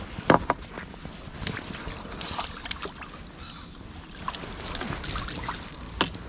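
Landing net being dipped in the lake and lifted out: water splashing and dripping from the mesh, with a few sharp knocks, the loudest about half a second in.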